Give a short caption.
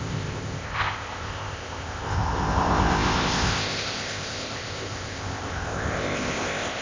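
Street traffic.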